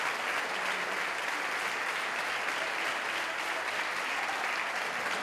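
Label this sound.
audience applause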